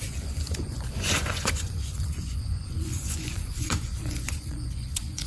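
A wooden digging stick prying and scraping in crumbly soil around termite mushrooms, with scattered sharp clicks and knocks of stick and clods, the loudest about three and a half seconds in, over a steady low rumble.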